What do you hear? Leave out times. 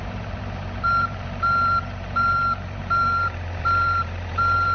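John Deere 27D mini excavator's diesel engine running steadily.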